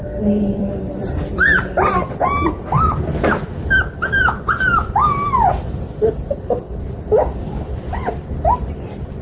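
Four-week-old golden retriever puppies whining and yipping: a run of high-pitched, arching cries about two a second for a few seconds, then fainter, scattered ones.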